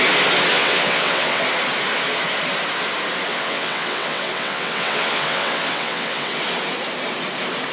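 O-gauge toy train running on its track, a steady whirring rumble of motor and wheels. Above it, a very high chirping repeats several times a second.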